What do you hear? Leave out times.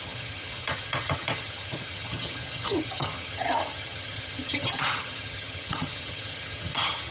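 Chicken breast sizzling in coconut oil in a frying pan, a steady hiss throughout.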